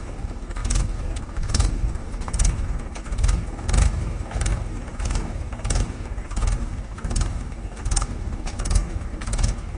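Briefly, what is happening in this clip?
Mahindra 575 tractor's four-cylinder diesel engine running at idle, a steady uneven rumble.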